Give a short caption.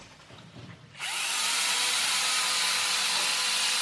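A few light knocks.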